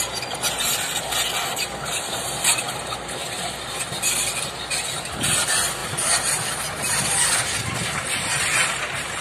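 Diesel engine of a Hitachi hydraulic excavator running steadily some way off, under a steady rushing hiss.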